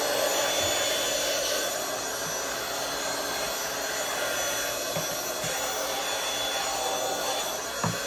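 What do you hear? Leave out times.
Cordless handheld mini vacuum switching on and running steadily, a whirring motor whine with rushing air as its crevice nozzle sucks loose threads off a cutting mat.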